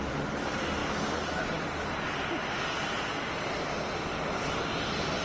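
Jet airliner engines running, a steady loud rush of noise with a low rumble underneath.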